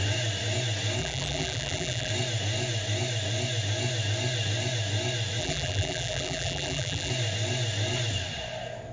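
Homemade electric motor-generator rig running: a steady electric-motor hum and whine with a regular warble about two or three times a second, then winding down and stopping near the end.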